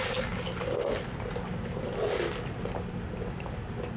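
Soft sipping of a drink through a straw from a plastic cup, with one light knock of handling about a second in.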